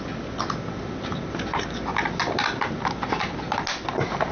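Light plastic clicks and taps from the Hickok LX303 multimeter's plastic case as it is handled and pressed on, a few at first and then a quick cluster about one and a half to three and a half seconds in.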